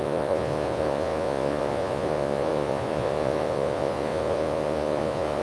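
Mountain stream running over rocks and small rapids: a steady, unbroken rush of water.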